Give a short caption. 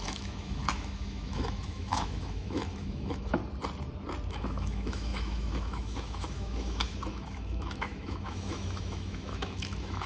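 Close-miked biting and chewing with many short crunches, typical of crispy fried chicken coating being eaten.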